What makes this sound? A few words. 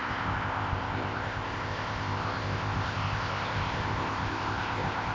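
background noise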